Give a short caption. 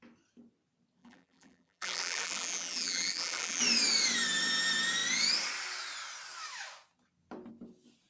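Corded electric drill boring an angled pocket hole into a melamine board through a pocket-hole jig.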